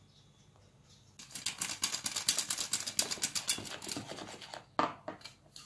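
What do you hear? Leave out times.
A hand-held metal sieve shaken and tapped over a plastic mixing bowl as flour is sifted in, with a spatula scraping and stirring through the batter.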